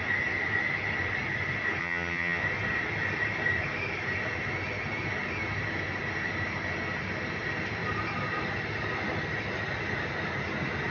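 CNC lathe turning a metal bar with a TNMG carbide insert, cutting dry without coolant: steady spindle and cutting noise with a constant high whine.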